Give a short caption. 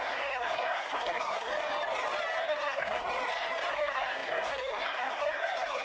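A large flock of Black Jersey Giant chickens clucking and calling over one another in a steady, dense din.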